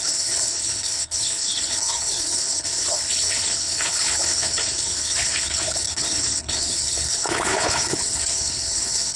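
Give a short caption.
Steady, high-pitched insect chorus, with a few scattered water splashes and sloshes from someone wading through a shallow, muddy flooded field.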